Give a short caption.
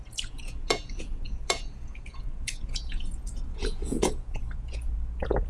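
Close-miked eating sounds: pho broth sipped from a large spoon, with chewing and many small mouth clicks and smacks. A spoon stirs in a glass bowl in between.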